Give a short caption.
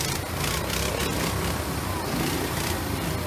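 Several small go-kart engines running together, a steady mechanical drone with a rough noisy edge.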